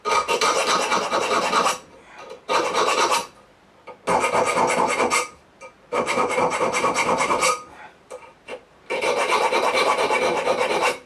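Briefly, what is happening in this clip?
A thin round file rasping across the steel spine of a knife blade, cutting decorative notches.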